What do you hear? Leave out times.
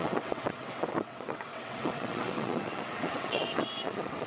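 Hitachi Zaxis 200 hydraulic excavator working under load with its diesel engine and hydraulics running while loading a dump truck, with repeated clatter of dirt and rocks dropping into the truck's steel bed.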